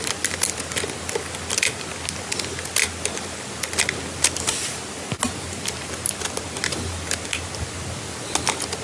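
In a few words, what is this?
lego pieces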